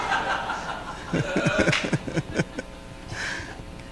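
Audience laughter fading away in the first second, followed by a few scattered short chuckles.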